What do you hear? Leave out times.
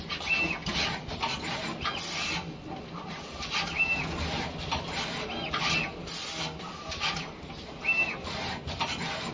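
Automatic wire soldering machine running through its cycle: repeated short hisses of air from its pneumatic heads over a steady machine hum.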